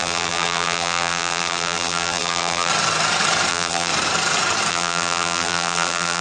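Small electric food chopper running at a steady speed, its blades chopping onion and ginger in the jar. The motor's whine creeps slightly up in pitch.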